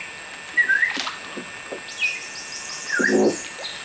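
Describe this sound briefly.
Birds calling in the riverside forest.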